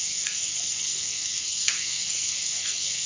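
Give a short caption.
Ghee frying in a pan, a steady sizzling hiss with a few small pops.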